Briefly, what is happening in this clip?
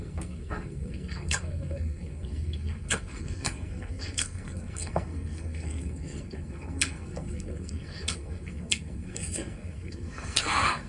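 Close-miked eating with the mouth: chewing of rice and stew with many short, wet mouth clicks and smacks, over a steady low hum.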